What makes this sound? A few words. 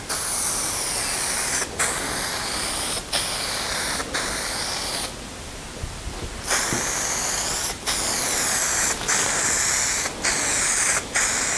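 spray can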